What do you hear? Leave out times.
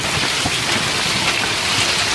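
Hail and rain pelting down in a steady hiss, with scattered sharp ticks of hailstones striking.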